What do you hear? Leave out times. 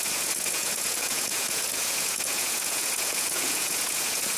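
Small campfire of dry debris crackling faintly over a steady hiss.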